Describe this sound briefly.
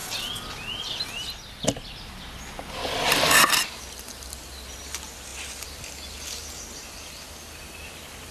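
Small birds chirping over and over in short, quick calls, with light clicks and scrapes from a paring knife peeling raw potatoes.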